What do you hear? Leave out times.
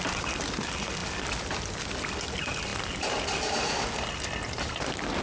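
Meltwater dripping from snow- and ice-laden trees: many small, irregular drips and taps, like light rain.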